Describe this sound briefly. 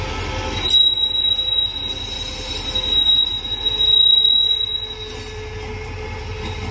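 A slow freight train of tank wagons hauled by an SRT CSR CDA5B1 diesel-electric locomotive rolls past close by, its diesel engine humming steadily and its wheels squealing on the rails.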